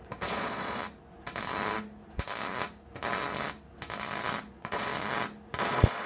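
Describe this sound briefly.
MIG welder arc crackling on steel.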